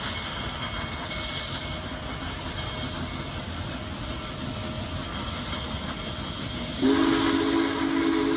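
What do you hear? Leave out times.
Union Pacific Big Boy 4014 steam locomotive approaching, a steady noise that grows slowly louder.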